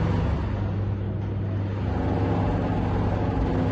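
A steady low hum over a faint even background noise, with no distinct events.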